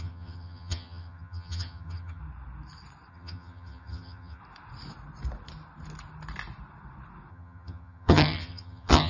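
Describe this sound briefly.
Kinetic sand crackling and scraping as a small tool works it in a plastic starfish sand mould.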